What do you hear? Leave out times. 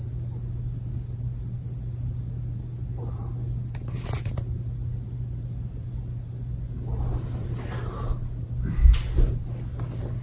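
An insect singing very loudly at close range.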